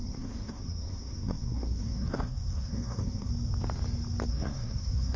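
Crickets chirring in a steady high drone, with soft footsteps and a few faint ticks as the walker moves along.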